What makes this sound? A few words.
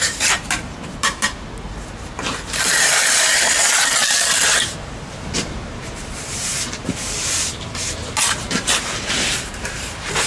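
trowel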